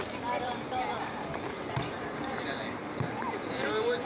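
Scattered voices of players and onlookers calling across an open football pitch, with two sharp knocks about two seconds and three seconds in, the first the louder.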